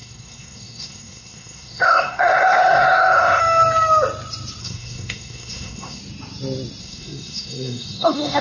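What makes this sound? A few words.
rooster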